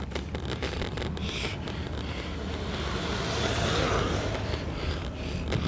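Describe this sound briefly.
Bicycle-mounted camera on a slow hill climb: a steady low rumble of road and wind noise with constant small rattles and clicks from the mount over cracked asphalt.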